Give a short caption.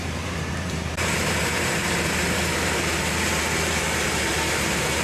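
A 4x4 off-road SUV's engine running, with a steady low hum.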